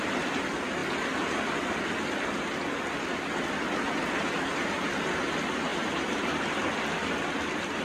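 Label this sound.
rain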